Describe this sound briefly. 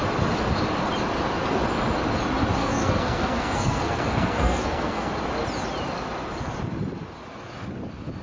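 Street traffic noise: road vehicles passing steadily.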